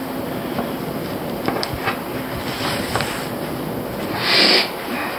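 Braided rope being handled and knotted: faint rustles and light clicks over a steady hiss, with one louder swish of about half a second near the end.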